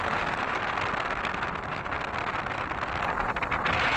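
Window air conditioner running: a loud, steady rushing of fan airflow, with a few light clicks about three seconds in.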